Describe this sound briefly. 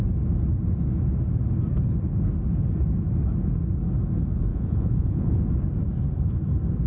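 Airliner cabin noise heard from a passenger seat: a loud, steady low rumble of the jet engines and airflow during the descent into landing.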